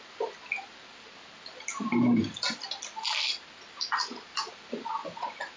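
A person eating, close to the microphone: faint chewing with wet mouth clicks and smacks. There are scattered soft clicks from a plastic fork scooping food off a plate, and a sharper click about three seconds in.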